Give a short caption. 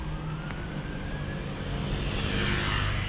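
Traffic on a wet street with a steady hiss.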